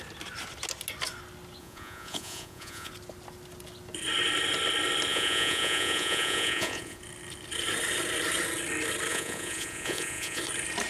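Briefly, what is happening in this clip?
Magnavox record changer's drive motor and rubber idler wheel running with the platter off: a steady faint hum.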